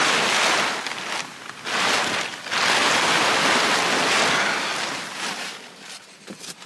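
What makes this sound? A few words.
tarp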